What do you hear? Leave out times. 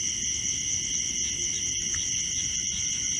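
Steady high-pitched chirring of insects.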